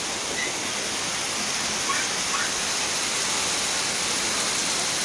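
Fast, muddy floodwater rushing in a torrent along a flooded street, a steady loud rush of water.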